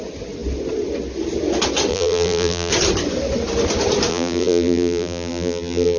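Domestic pigeon cooing, a continuous low rolling coo from a male bowing to a hen in courtship. A quick run of faint clicks comes about one and a half seconds in.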